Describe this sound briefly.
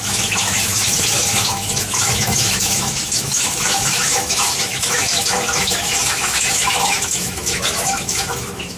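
Kitchen tap running into a stainless steel sink while a peeled onion is rinsed under the stream by hand.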